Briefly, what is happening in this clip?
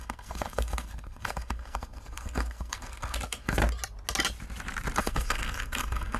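Small cardboard box being cut open with a knife and its flaps and packaging pulled apart: an irregular run of cardboard scraping, tearing and crinkling with small clicks.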